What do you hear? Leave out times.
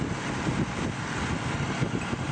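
John Deere 7810 tractor's six-cylinder diesel engine running steadily under load, pulling a silage wagon full of grass.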